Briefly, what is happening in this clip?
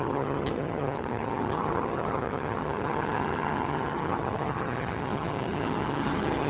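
Heavy lorries and a tour bus passing close on a highway: diesel engines and tyre noise, with a vehicle horn sounding.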